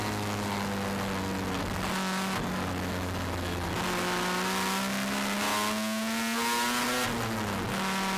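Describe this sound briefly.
1973 Mazda RX-4's twin-rotor Wankel rotary engine at racing revs, heard inside the cabin, its note climbing through the revs and dropping back at gear changes.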